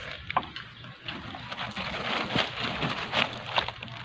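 Close-up eating sounds: chewing and lip-smacking on grilled fish, with scattered small wet clicks.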